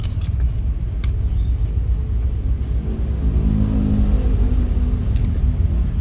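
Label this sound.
vehicle engine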